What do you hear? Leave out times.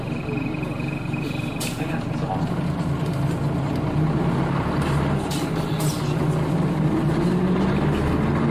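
Nissan Diesel KL-UA452KAN city bus diesel engine, heard from on board.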